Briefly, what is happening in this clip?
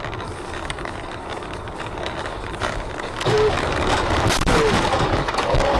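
Car interior on a wet highway: steady road noise.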